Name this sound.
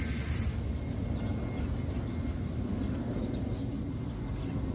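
jet airliner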